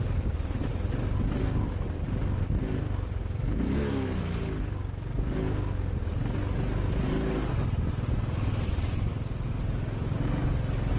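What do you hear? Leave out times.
Motorcycle running at road speed in traffic, its engine drone mixed with heavy wind rumble on the microphone.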